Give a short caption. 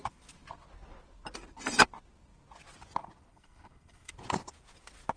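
Handling noises of plywood jig parts and a steel square on a wooden workbench: a scattered series of light knocks and clacks as the pieces are set down and shifted into place.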